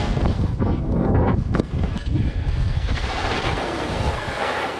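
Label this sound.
skiing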